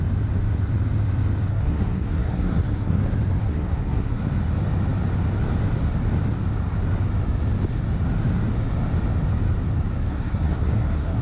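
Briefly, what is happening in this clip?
A passenger launch's engines running steadily at cruising speed: a constant low drone with the rush of wind and water over it.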